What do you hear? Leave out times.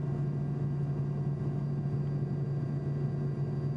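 Cabin drone of an MD-82's rear-mounted Pratt & Whitney JT8D turbofans in descent: a steady, loud low hum under several constant whining tones.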